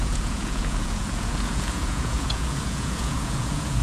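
Meat sizzling and broth simmering on a mookata grill-hotpot pan, a steady hiss over a low rumble.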